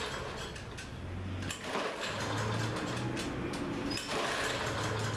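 Lawn-Boy push mower's small engine cranked with the recoil starter cord, about three long pulls, whirring and turning over without firing. It is a no-start, the carburetor probably gummed up and not passing fuel.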